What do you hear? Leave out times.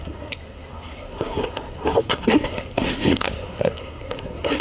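Muffled, untranscribed voices and knocks and rustles from a hand-held camera pole being handled, over a steady low rumble.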